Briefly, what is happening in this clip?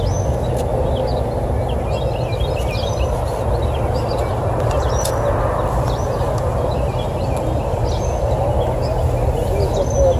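Outdoor ambience: songbirds chirping and calling over a steady low rumble.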